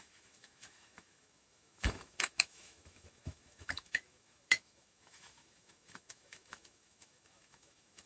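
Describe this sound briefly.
Scattered light clicks and taps of a paintbrush against a clear plastic bowl as thick acrylic paint is thinned with water and stirred, with a few louder knocks of supplies being handled.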